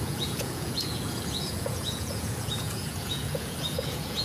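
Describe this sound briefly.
Outdoor forest ambience: short high chirps repeating throughout, a faint steady high-pitched drone, and a few sharp clicks.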